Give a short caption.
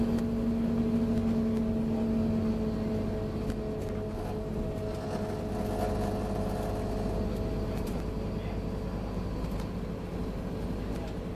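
Scania OmniCity N230UD double-decker bus heard from inside on the move.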